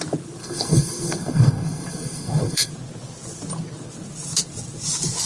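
Low, steady hum inside a running car's cabin, with soft hissing that comes and goes and two sharp clicks a little under two seconds apart, the first the louder.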